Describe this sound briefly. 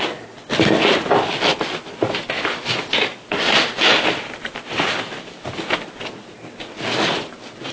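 Pencil scratching across paper in intermittent strokes, with rustling of the sheet under the hands and a few light taps.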